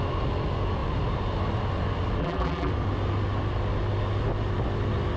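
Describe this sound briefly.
Motorbike engine running steadily while riding, with wind noise on the microphone.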